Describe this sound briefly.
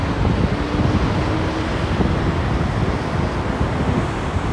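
Busy freeway traffic with cars and heavy trucks passing below.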